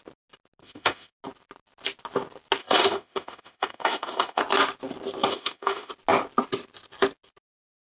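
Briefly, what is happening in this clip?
A Kinder Surprise egg being opened by hand: irregular sharp clicks and crinkling from the foil wrapper and plastic capsule.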